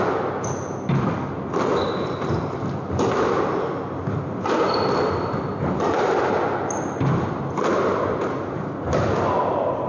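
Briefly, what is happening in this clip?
Squash rally in a boasting drill.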